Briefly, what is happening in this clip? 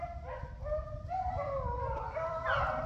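A pack of beagles baying as they run a rabbit, many voices overlapping and wavering.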